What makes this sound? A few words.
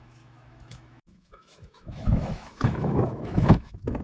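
handling noise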